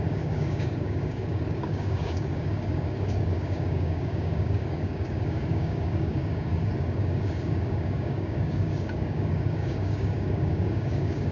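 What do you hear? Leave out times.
Kitchen knife slicing raw chicken breast on a wooden cutting board, the blade giving an occasional light tap on the board, over a steady low hum.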